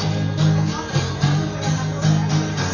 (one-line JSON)
{"title": "St. Mary's Butts, Reading, UK - Busker and bell", "date": "2011-05-21 15:59:00", "description": "This is the sound of a busker playing slide guitar with a cigarette lighter used as a sort of slide. You can also hear the bell of St. Mary's Church letting us know it's 4pm. Recorded with Naiant X-X omni directional microphones.", "latitude": "51.45", "longitude": "-0.97", "altitude": "48", "timezone": "Europe/London"}